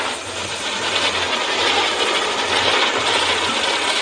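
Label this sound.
firework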